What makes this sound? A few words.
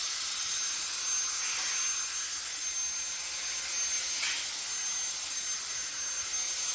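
angle grinder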